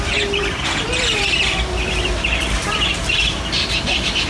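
Parakeets chirping and chattering: many short, quick chirps overlapping one another, over a steady low hum.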